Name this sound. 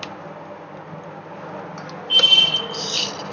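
computer mouse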